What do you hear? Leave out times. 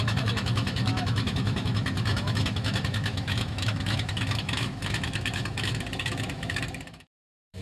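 Engines of classic American cars idling as they roll slowly past one after another, with people talking around them.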